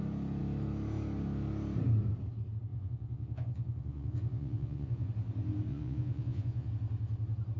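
A motor engine running steadily, a low hum with a fast even pulse. Its pitch shifts and it briefly swells about one and a half seconds in.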